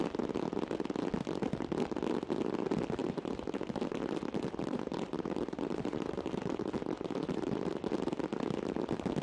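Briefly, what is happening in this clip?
Aerial fireworks.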